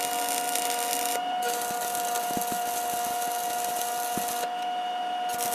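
Stick welder's arc crackling and hissing steadily as a rod is run along steel plate, cutting out briefly twice where the arc is broken.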